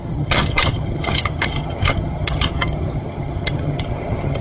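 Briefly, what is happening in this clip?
Wind rumbling on the microphone, with scattered sharp clicks and knocks.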